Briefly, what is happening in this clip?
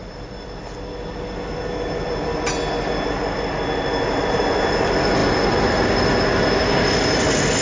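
EMD GP40 diesel locomotive with a road slug pulling a freight train past.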